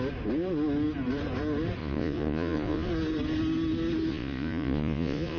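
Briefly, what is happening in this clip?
Yamaha YZ two-stroke motocross bike engine heard from on board, ridden at full throttle: the revs climb and drop again and again through gear changes.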